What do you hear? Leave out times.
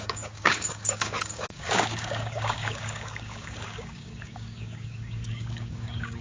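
A dog digging into grass and soil: scattered scratching and scuffing of paws in dirt over a faint low hum.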